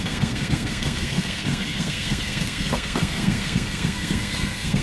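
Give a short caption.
Wet sanding block rubbing back the lacquer on a Gibson Les Paul headstock face: faint, soft rubbing strokes of the cutting-back stage before polishing.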